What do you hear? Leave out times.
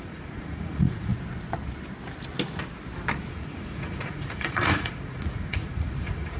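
Paracord being handled and pulled through a weave on a collar jig: scattered soft taps and rustles.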